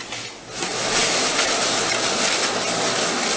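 Dried dill leaves being sifted through a fine mesh strainer onto a metal sheet pan: a steady dry rustling and scratching that starts about half a second in.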